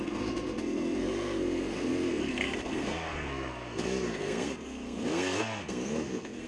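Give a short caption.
Yamaha YZ250X two-stroke dirt bike engine running on a tight trail under constantly changing throttle.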